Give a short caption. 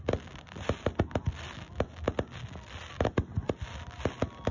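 Aerial fireworks display.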